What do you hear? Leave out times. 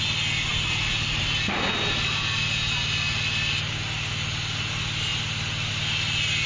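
Steady low machine hum with a constant hiss, and a few light knocks.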